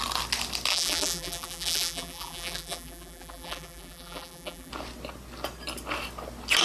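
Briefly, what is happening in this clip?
A person chewing and crunching fried beef wrapped in fresh lettuce.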